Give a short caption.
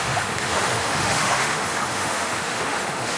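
Soft ocean waves washing onto a beach.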